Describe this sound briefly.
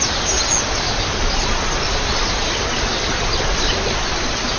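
Creek water running steadily, with small birds chirping high above it throughout.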